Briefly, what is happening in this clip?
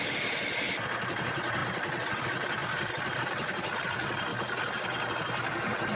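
Metal lathe running steadily, its motor and headstock drive giving a constant hum with several steady tones while it turns a metal blank.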